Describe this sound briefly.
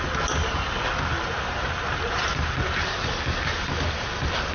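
Spoon stirring chicken curry in a metal pot, knocking and scraping against the pot in short clicks.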